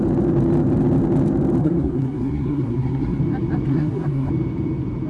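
Jet airliner in flight heard from inside the cabin: a steady rush of engine and air noise over a deep hum, easing off a little in the second half.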